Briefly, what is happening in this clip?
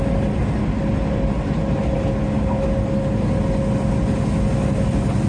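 Steady drone of a Peterbilt semi-truck's diesel engine and tyre noise heard inside the cab at highway cruising speed.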